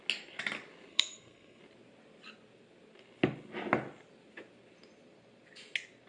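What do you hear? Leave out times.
A butter knife clinking and scraping against a small glass jar of blueberry jam as jam is scooped out. It gives a string of separate sharp clinks and knocks at irregular intervals.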